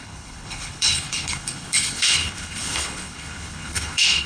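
A few small, separate clicks and knocks of hard plastic and metal parts being handled, with the sharpest one near the end: a TV stand foot, screws and screwdriver during fitting.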